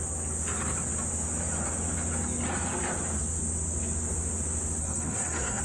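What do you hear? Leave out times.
Distant diesel earthmoving machinery (excavators and a road roller) running with a steady low hum, with scattered knocks and clanks.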